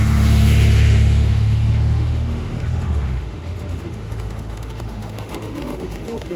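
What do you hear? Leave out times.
A motorcycle riding past close by through a crowd.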